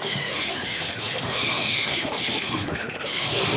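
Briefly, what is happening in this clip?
Passenger train running.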